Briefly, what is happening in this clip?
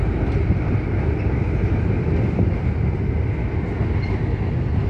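CN intermodal freight train's container cars rolling slowly past.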